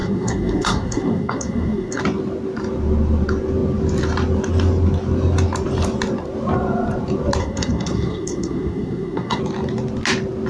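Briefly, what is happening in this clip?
Small scattered clicks and ticks of a small screwdriver turning screws into the plastic base of an A4Tech mouse while the casing is handled, with a few louder clicks among them. A faint steady hum runs underneath.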